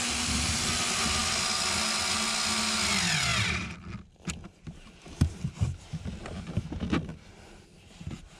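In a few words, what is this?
electric screwdriver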